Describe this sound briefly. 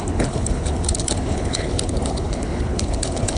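Metal tags on a dog's collar jingling in scattered light clicks as the dog shifts about, over a low steady rumble.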